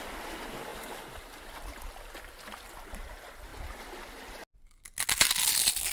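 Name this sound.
bird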